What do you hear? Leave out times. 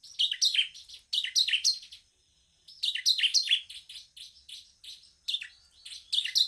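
Bar-winged prinia (ciblek) singing short, fast, high-pitched trilled phrases again and again with brief gaps.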